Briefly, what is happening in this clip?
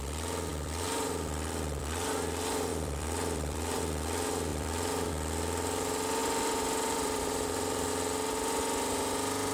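An old diesel engine with a mechanical high-pressure injection pump idling just after starting, running on WD-40-type spray lubricant instead of diesel fuel.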